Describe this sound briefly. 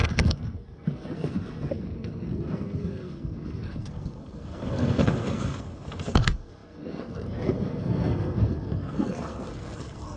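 Wind rumbling on a kayak-mounted camera's microphone on open water, with occasional knocks and rustles as the angler moves about in the kayak.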